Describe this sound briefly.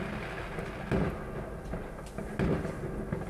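Fireworks going off.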